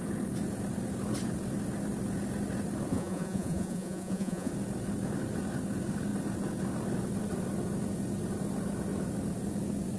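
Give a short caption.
Steady hum of running air-conditioning condensing units, a constant low drone that does not change.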